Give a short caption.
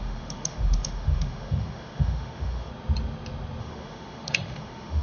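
Irregular clicks of a computer mouse and keyboard, coming in small clusters, with several dull low thumps among them.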